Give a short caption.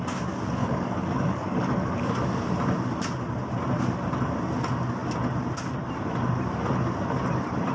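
Centrifugal concrete pipe-spinning machine running: a steel pipe mould turning on its drive wheels with a steady, dense mechanical noise as concrete mix is shovelled in, with occasional sharp clicks.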